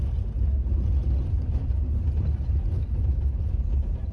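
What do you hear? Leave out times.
Steady low rumble of a city tram or bus heard from inside the moving vehicle.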